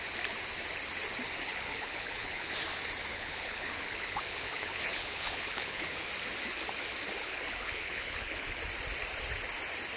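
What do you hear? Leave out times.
Shallow stream running over stones, a steady babbling wash of water.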